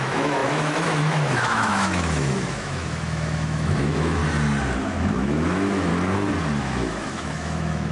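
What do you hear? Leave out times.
Engine of a rally-prepared Mitsubishi Lancer Evolution being revved up and down over and over, its pitch rising and falling in repeated swells.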